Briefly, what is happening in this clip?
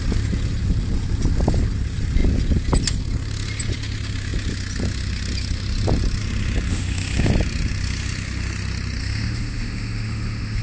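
Sonalika mini tractor's diesel engine running steadily while pulling a nine-tine cultivator through the field.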